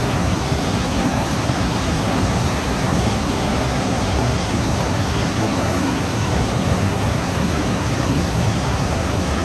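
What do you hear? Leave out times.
Steady rush of river water cascading over boulders, with a waterfall close by, even and unbroken.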